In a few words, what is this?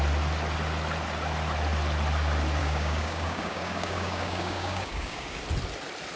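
stream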